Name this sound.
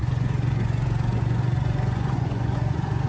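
vehicle engine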